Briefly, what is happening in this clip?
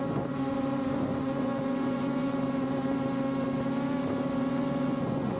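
Quadcopter drone's propellers and electric motors running in flight: a steady hum with several pitches that waver and drift slightly as the motors adjust speed, with a little wind noise on the microphone.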